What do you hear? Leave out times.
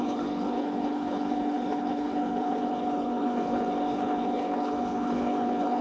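Built-in vacuum pump of a 5-in-1 LCD separator machine running with a steady hum, holding the phone screen down on the suction plate.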